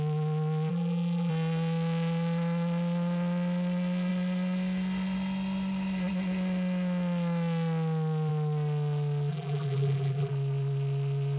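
Norma sports-prototype race car engine heard onboard, running steadily at high revs in third gear, its pitch rising slowly to about halfway and then easing back down.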